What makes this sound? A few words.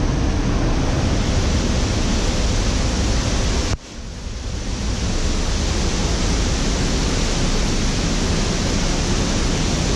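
waterfall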